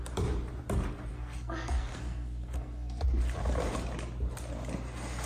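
A few footsteps on wooden stair treads, then cardboard boxes and a plastic bag being shuffled and handled, with a dull thump about three seconds in.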